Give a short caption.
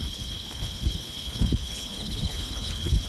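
Insects chirring steadily on a summer night, with low muffled thumps of distant fireworks shells bursting.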